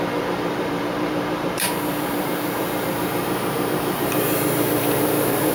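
Ameritron AL-80B linear amplifier transmitting a full carrier of about 1100 watts: a steady hum and fan noise. There is a short click at the start and a sharper click about one and a half seconds in.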